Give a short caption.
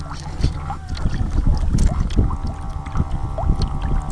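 Water rushing and splashing along the hull and deck of a Monsoon 900 RC sailboat heeled hard over, heard close-up from a camera mounted on its deck, with many irregular splashes and knocks.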